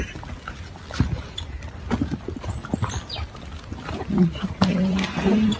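A litter of golden retriever puppies grunting, squeaking and growling while they tug at a chew, with small knocks and mouthing noises. From about four seconds in, a longer low growl-like sound runs on.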